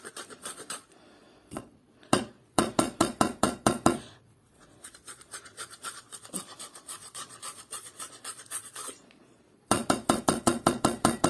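Kitchen knife chopping capsicum on a cutting board in fast runs of about seven strokes a second. The chopping is lighter at first and louder in two runs, about 2 seconds in and again about 9 seconds in.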